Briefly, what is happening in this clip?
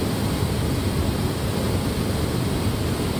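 Steady rushing air noise of a robotic car paint booth: the booth's airflow and the robots' spray guns running as they coat a car body.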